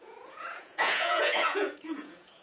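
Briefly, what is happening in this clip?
Tuxedo cat chirping.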